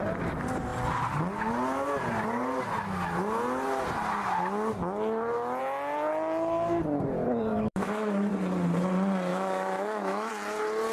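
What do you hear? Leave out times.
Touring race cars accelerating hard one after another up a hillclimb, their engines revving high and dropping back at each gear change.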